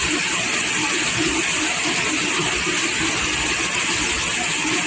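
A faint, steady hiss with no distinct sounds in it.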